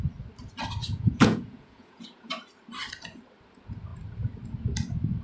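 Paper booklets and plastic packing being handled in a cardboard box: a few sharp taps and clicks over low handling rumble.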